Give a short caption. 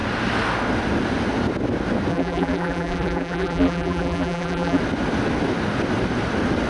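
Car driving along a road: steady road and wind noise, with a few brief swells in the rush.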